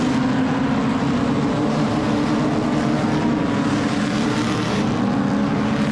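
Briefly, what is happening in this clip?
A field of stock cars racing around a short oval, engines running loud and steady, with individual cars sweeping past now and then.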